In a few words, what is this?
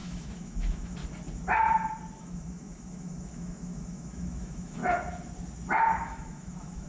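dog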